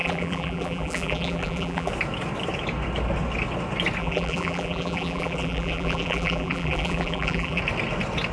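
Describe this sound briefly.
Steady rain falling: an even hiss dotted with many small, quick drop ticks.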